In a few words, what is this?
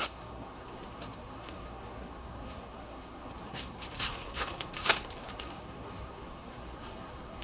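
card pack wrapper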